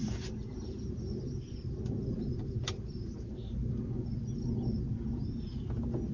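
Light aircraft's piston engine idling, a steady low rumble heard from inside the cockpit, with a couple of sharp clicks and faint high chirps over it.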